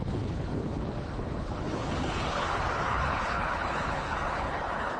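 Car driving: steady road rumble and wind noise. About two seconds in, a broad hiss builds while the low rumble eases.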